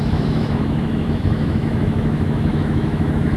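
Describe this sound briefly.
Aerial cable car running past its pylon: a steady low hum from the moving cables and tower sheaves.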